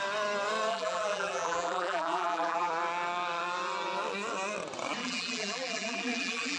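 Several radio-controlled racing boats powered by small two-stroke chainsaw and brushcutter engines, running together on the water. Their overlapping engine notes waver up and down in pitch as the boats race.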